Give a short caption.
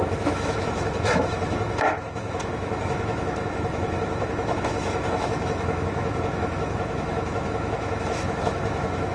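A few light wooden knocks.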